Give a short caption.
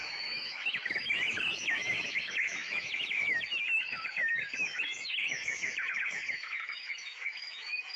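Many small birds chirping and twittering together in a dense, continuous chorus, with a row of quick repeated high pips running above it.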